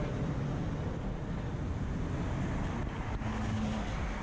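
Street traffic: steady noise of cars on a city street, with a brief low hum about three and a half seconds in.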